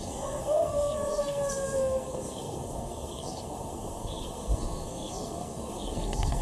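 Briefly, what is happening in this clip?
White stork bill-clattering.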